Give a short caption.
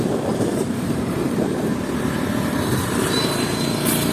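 Wind rushing over the microphone and road noise from a moving motorbike.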